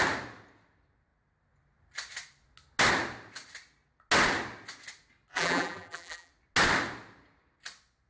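Remington 870 pump-action shotgun fired five times, the shots about one and a half seconds apart after a longer pause following the first. Between shots the pump is racked, giving a quick double clack before each next shot.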